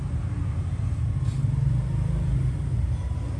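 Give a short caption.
Steady low rumble of road traffic.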